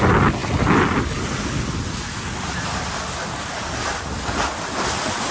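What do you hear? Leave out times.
Steady wind rushing over the microphone aboard a moving boat, with the wash of water under it.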